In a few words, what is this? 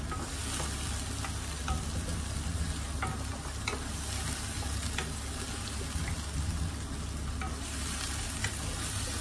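frying food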